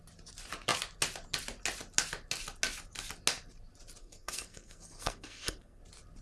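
Tarot cards being handled and laid down on a wooden table: a quick run of dry card clicks, snaps and rustles that thins out in the second half.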